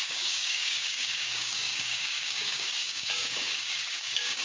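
Turkey meat with tomatoes and onions sizzling steadily as it fries in a wok, stirred with a spatula.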